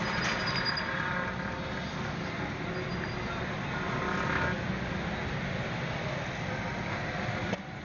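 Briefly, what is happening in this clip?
Busy roadside street ambience.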